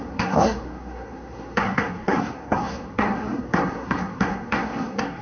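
Chalk writing on a blackboard: a run of sharp taps and short scratchy strokes, several a second, with a pause of about a second near the start.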